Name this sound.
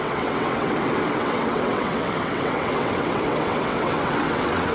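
traffic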